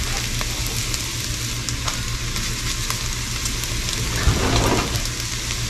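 Chopped carrots, celery and onions sizzling in rendered bacon fat in a Dutch oven: a steady frying hiss with small crackles, growing louder for a moment about four and a half seconds in.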